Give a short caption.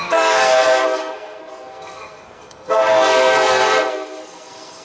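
Nathan K5LA five-chime air horn on Coaster cab car 2302, very loud, sounding a chord in a series of long and short blasts.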